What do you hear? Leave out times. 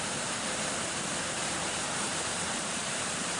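Steady rush of water falling down an ice-covered waterfall.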